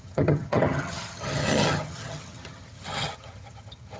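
Steel runner carriage knocking twice against the cabinet as it is set in, about half a second in, then scraping as it is slid into position, with a fainter scrape near the end.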